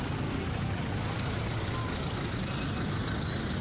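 Steady low rumble of vehicle engines and street noise, with no distinct events.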